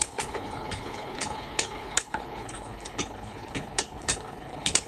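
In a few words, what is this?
electric motor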